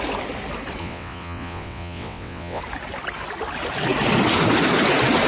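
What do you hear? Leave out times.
Sea surf at night.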